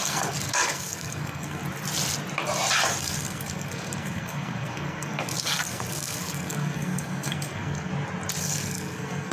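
Spatula stirring and scraping cooked semiya kesari (sweet vermicelli) around a nonstick kadai, with a few short scrapes now and then over a steady low hum.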